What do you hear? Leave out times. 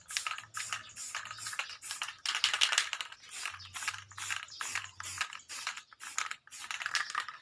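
Aerosol can of high-temperature spray paint being shaken.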